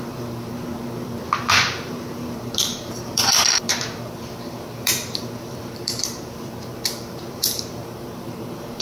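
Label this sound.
handling noise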